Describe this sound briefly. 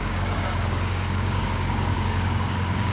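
Ferrari 488 Spider's twin-turbo V8 with an IPE exhaust, idling and burbling as the car creeps along at walking pace.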